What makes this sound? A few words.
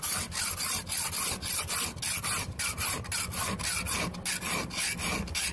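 metal file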